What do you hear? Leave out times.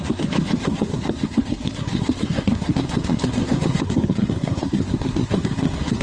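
A tick press board is set down with one sharp knock onto leaf litter in a test arena.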